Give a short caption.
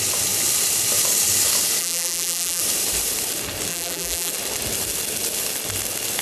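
Food frying in a hot pan: a loud, steady sizzling hiss with occasional light clicks.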